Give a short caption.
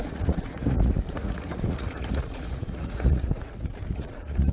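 Mountain bike rattling and clattering down a rocky, muddy trail, its tyres on loose stones, with wind noise on the microphone.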